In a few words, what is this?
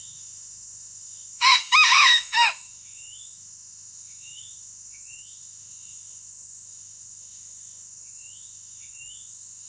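rooster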